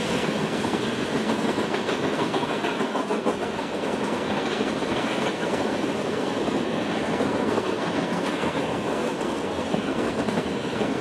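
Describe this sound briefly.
CSX freight train rolling past a grade crossing: a steady, loud run of tank cars, covered hoppers and gondolas, their steel wheels running on the rails.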